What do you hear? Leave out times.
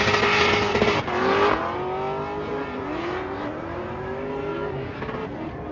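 Two drift cars launching together and running a tandem drift, their engines revving hard and rising and falling in pitch over and over as the drivers work the throttle, with tyre squeal.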